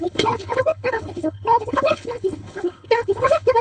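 A high-pitched voice talking in short phrases, with a faint low hum underneath.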